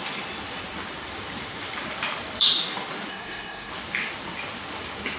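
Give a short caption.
Steady high chirring of crickets throughout.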